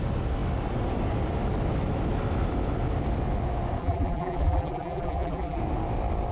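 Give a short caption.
Steady wind rush over the microphone from a scooter being ridden at road speed, with the scooter's engine running underneath as a faint, slowly shifting hum.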